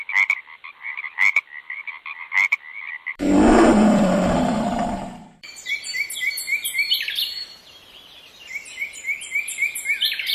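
Animal and bird sound clips played one after another. First comes a run of short, repeated croaking calls. About three and a half seconds in, a loud, low animal call lasts about two seconds, and after it many birds chirp and sing in quick high notes.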